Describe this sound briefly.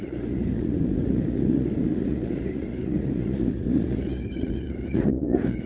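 Wind buffeting an action camera's microphone during a tandem paraglider's launch and flight: a heavy, low rushing that swells and eases.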